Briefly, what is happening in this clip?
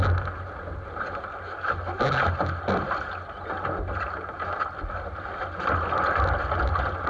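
A 470 sailing dinghy under way.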